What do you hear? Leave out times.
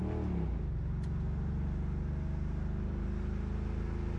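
Chevrolet Impala engine and exhaust under hard acceleration through factory mufflers.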